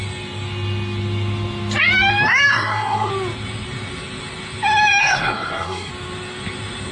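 Domestic cat meowing twice: a long call that rises and then falls in pitch, and a shorter call falling in pitch a couple of seconds later.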